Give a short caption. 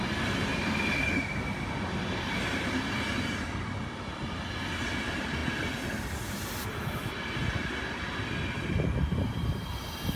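ÖBB Railjet passenger coaches rolling past on the rails.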